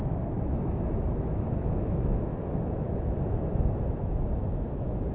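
Strong wind buffeting the microphone: a steady, low, even noise with no clear tones.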